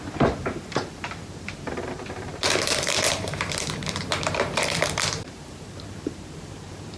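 A few light taps and clicks, then a chocolate bar's wrapper crinkling for about three seconds as it is unwrapped.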